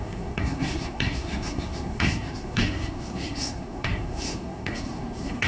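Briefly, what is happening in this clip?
Chalk writing on a blackboard.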